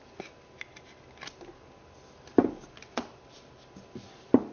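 A trading card being handled in a rigid plastic top loader and set down on a table: a few faint scrapes and light clicks, then three sharper plastic taps in the second half.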